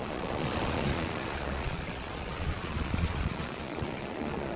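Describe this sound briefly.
Ocean surf washing onto a beach, with wind buffeting the microphone.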